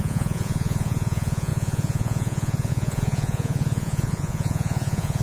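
Motorcycle engine running steadily at low speed, heard from on board the bike, with a rapid, even pulsing and no revving.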